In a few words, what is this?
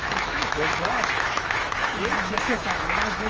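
applause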